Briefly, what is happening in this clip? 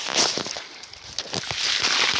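Irregular crackling and clicking from footsteps through dry grass and twigs and from a hand-held phone being handled.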